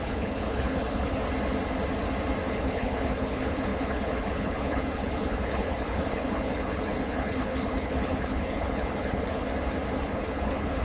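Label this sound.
diesel locomotive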